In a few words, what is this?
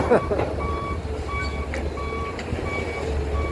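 reversing alarm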